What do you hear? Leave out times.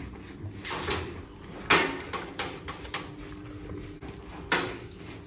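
Hands and a shampoo-soaked mesh bath sponge scrubbing lather into a boxer's wet coat.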